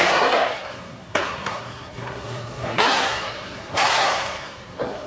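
Jiu-jitsu belts lashed across a person's back and gi: about five sharp cracks roughly a second apart, three of them loud, each with a short echo.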